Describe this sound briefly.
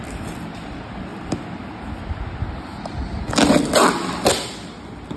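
Cardboard boxes handled and turned over: scattered knocks and scrapes of cardboard.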